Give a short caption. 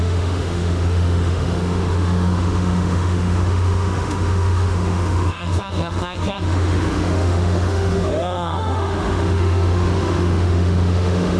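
Kubota rice combine harvester running steadily close by, its engine keeping one constant low hum with no change in speed.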